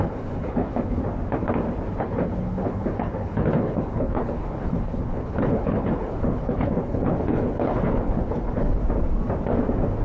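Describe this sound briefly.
Consumer fireworks set off by nearby houses: a continuous, dense run of overlapping bangs and crackles.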